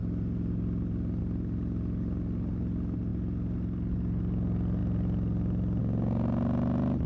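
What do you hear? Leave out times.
Triumph Scrambler 1200 XC's parallel-twin engine running at a steady cruise.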